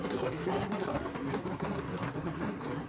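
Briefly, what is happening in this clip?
Water jets of an automatic car wash spraying against the car's windows and body, heard from inside the cabin: a dense hiss full of rapid splatters that slowly gets quieter.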